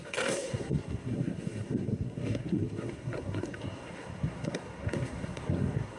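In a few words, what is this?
lead latch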